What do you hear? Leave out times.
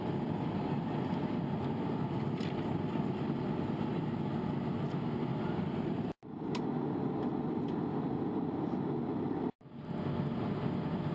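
Airbus A220-300 cabin noise in flight: a loud, steady rumble of engines and airflow.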